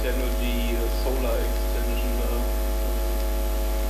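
Steady electrical mains hum over room tone, with faint, low voices murmuring underneath.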